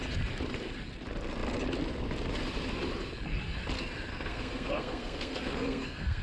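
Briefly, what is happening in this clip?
Mountain bike riding a dirt singletrack: a steady rush of tyres over dirt and roots, wind noise, and frequent knocks and rattles from the bike over bumps.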